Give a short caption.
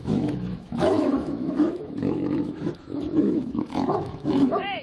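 A tiger and a lion snarling and roaring as they fight, in loud, irregular, overlapping bursts.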